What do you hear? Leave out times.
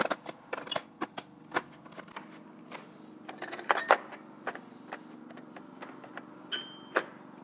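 Chrome-plated steel combination wrenches clinking and jangling against each other and the plastic case as they are handled.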